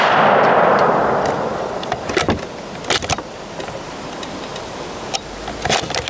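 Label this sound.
shotgun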